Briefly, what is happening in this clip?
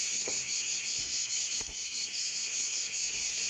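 Insects trilling steadily in a rapid, even pulse, high-pitched and unbroken.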